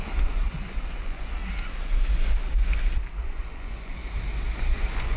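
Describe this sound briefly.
Rushing, foaming white water of an artificial canoe-slalom channel, with heavy low wind and water buffeting on the camera's microphone and scattered splashes.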